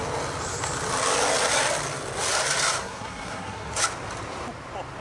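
Skateboard hitting a metal stair handrail with a sharp clack, then a long scraping grind and rolling noise on concrete for about three seconds, with another knock about four seconds in.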